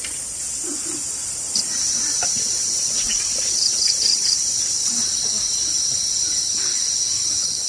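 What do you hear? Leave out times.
Steady, high-pitched drone of insects such as crickets or cicadas.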